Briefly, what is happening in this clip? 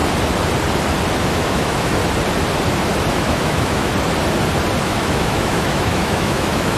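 Waterfall.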